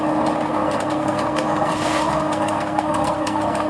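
Bedini SSG monopole energiser running: its drive coil firing rapid pulses as the neodymium magnets on the spinning rotor pass, heard as a steady buzzing hum with a fast run of fine clicks.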